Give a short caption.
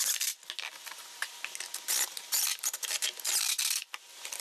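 Small metal screws and a cordless drill being handled: irregular clicking, clattering and brief scraping noises as screws are set on the bit and fitted to the hinges.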